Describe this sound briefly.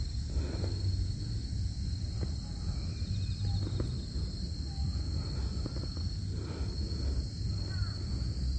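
Outdoor ambience: a steady high-pitched insect chorus over a low rumble.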